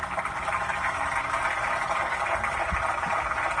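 Steady background noise, a low rumble under an even hiss, with no distinct events, and a short laugh right at the end.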